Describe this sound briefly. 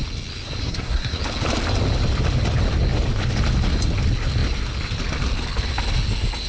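Wind buffeting the microphone of a mountain bike ride, a steady deep rumble with scattered rattles from the bike over rough trail.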